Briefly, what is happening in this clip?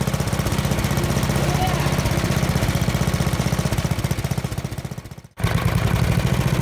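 8 hp Briggs & Stratton single-cylinder engine running steadily at idle, a fast even putter, its throttle wired to hold it at idle and its carburetor running without an air filter.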